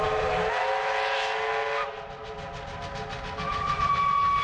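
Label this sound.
steam whistle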